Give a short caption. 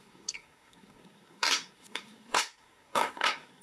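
Cut plywood parts being set down and handled on a wooden workbench.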